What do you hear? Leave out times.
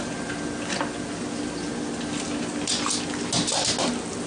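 Short clusters of clicks and knocks.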